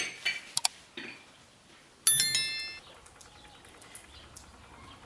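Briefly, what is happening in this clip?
Cutlery and dishes clattering.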